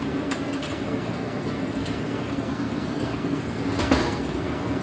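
Sawmill machinery running steadily with a hum and scattered clicks, and a louder clatter about four seconds in as a sawn oak board drops off the carriage onto the belt conveyor.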